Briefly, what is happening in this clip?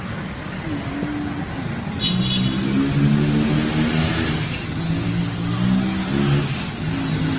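Street traffic: motor vehicles running, a car pulling in and parking close by.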